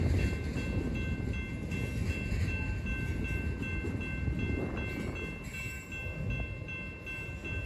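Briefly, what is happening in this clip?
Autorack freight cars rolling past close by: a steady rumble and clatter of steel wheels on the rails, with steady high-pitched tones over it.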